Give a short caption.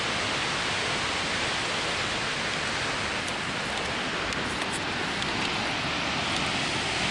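Steady rushing roar of Snoqualmie Falls, a large waterfall pouring into its gorge.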